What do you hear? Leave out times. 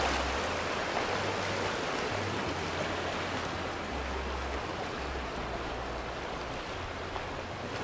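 Small ocean waves breaking over a shallow rocky reef and washing across the rocks.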